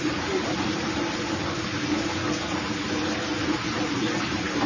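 Water running steadily from a bathtub tap, an even rushing hiss.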